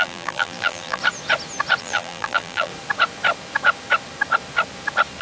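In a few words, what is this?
partridge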